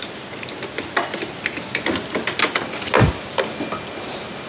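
Handling noises on a parked motor scooter with the engine off: a run of light clicks and rattles, and one louder knock a little over two and a half seconds in.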